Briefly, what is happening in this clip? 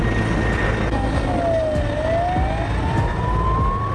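Helicopter rotor and engine noise, a steady low beating rumble.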